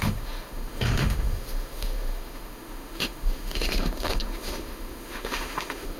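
Handling noise: a string of sharp knocks and rustles, the loudest a thump about half a second in, as the handheld camera is moved about and a sheet of notebook paper is picked up. A faint steady hum runs underneath.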